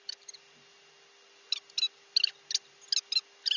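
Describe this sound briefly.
Fast-forwarded sound: rapid runs of short high-pitched chirping squeaks with a few brief pauses, over a steady hum.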